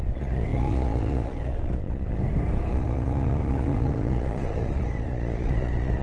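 Motorcycle running along the road, its engine and wind noise making a steady low rumble, with a faint whine that rises and falls every couple of seconds.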